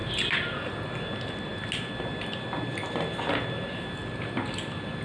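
A person chewing and eating rice and curry by hand from a steel plate: wet mouth sounds and fingers squishing food in the plate, with a few short sharp clicks, the loudest just under half a second in.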